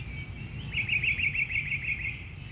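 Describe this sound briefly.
Birds chirping.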